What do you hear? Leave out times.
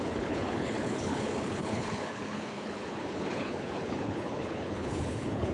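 A double-stack intermodal freight train's well cars roll past with a steady loud rumble and clatter of wheels over the rail.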